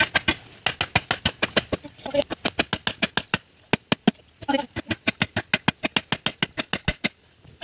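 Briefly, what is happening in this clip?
Machete blade striking the tops of bamboo stakes to drive them into gravelly ground.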